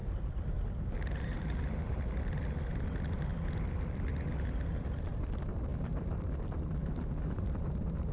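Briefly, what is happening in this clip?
Wind buffeting the microphone of a camera on a moving road bike: a loud, steady low rumble.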